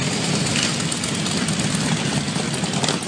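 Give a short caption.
Many large cruiser and touring motorcycles riding past slowly in a long column, their engines making a continuous low rumble that swells as groups of bikes go by.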